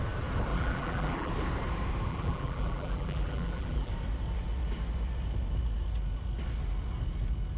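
Steady rumbling rush of wind over the microphone of a camera on a moving road bike, with road noise from rolling on concrete.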